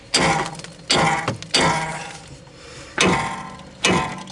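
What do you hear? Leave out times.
Small sledgehammer striking the rusted steel front suspension arm and bolt of a Mercedes-Benz W211, about twenty sharp metallic blows that ring after each hit. The blows come in irregular runs of two to four.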